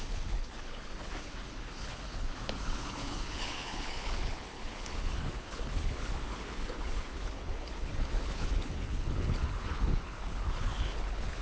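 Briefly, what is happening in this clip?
Wind buffeting the microphone in uneven low gusts, over the wash of small waves in shallow, choppy bay water.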